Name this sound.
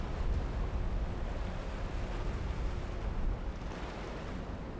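water waves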